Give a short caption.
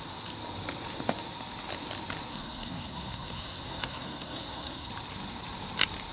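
Night-time rainforest insect chorus: a steady high buzzing with a fainter steady lower tone beneath it, dotted with scattered short clicks and ticks.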